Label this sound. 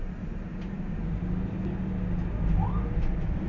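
ambulance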